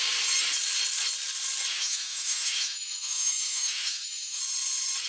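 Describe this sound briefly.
Handheld rotary tool running a burr in a drilled hole in a steel plate, enlarging the hole.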